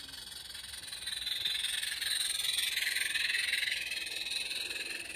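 16mm-scale live-steam garden locomotive and its coaches passing close by on the track: rapid steam chuffing and running noise that swell to a peak about two and a half seconds in, then fade away as the train goes past.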